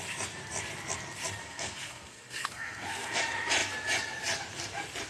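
A rooster crowing faintly, one long drawn-out crow starting about three seconds in, over soft rustling.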